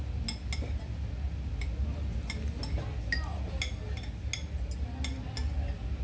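Spoons and forks clinking against dishes as people eat: a dozen or so light, irregular clinks over a steady low rumble.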